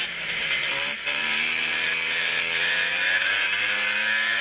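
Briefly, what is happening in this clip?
Two-stroke racing snowmobile engines running hard, their pitch rising and falling again and again as the throttle is opened and let off.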